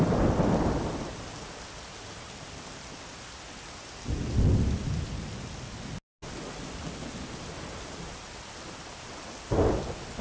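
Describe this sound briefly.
Heavy rain pouring steadily.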